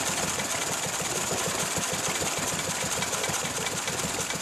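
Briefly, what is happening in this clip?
Vintage stationary engines running steadily with a fast, regular beat.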